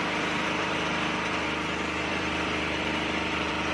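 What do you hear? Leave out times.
Small open-frame portable generator running steadily, a loud even engine drone, supplying power during an electricity outage.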